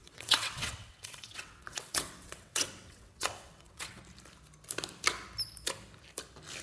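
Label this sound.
slime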